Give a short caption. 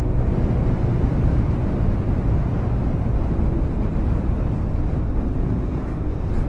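A motorcycle engine running steadily while riding, its pitch holding fairly constant, under a steady rush of wind and road noise.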